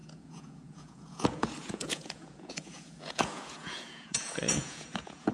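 A small knife blade slitting the seal on a cardboard phone box, with scraping rustles of the cardboard and sharp clicks and clinks of metal against the stone countertop, starting about a second in after a quiet start.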